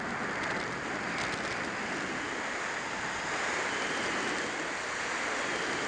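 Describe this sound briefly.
Steady rushing airflow buffeting the onboard camera's microphone on a Multiplex Heron electric RC glider in flight, with no motor tone.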